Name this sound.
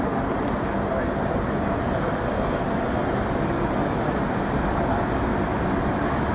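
street ambience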